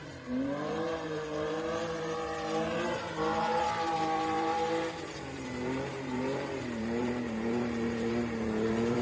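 BMW E36 engine revving up and down hard as the car drifts in circles, its rear tyres spinning and squealing on the tarmac.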